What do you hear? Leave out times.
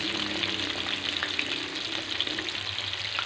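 Tilapia frying in hot oil in a wok.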